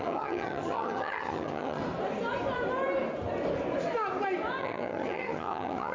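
Indistinct chatter of many overlapping voices from spectators around a boxing ring, steady throughout, with no single voice clear.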